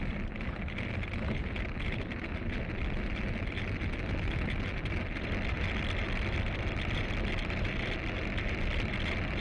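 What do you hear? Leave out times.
Steady wind rumble on the microphone of a camera on a moving bicycle, over road and traffic noise.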